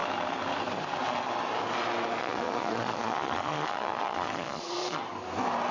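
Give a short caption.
Vacuum cleaner running with its ribbed hose held against a loose cloth that the suction draws in, making a steady rushing sound with shifting humming tones.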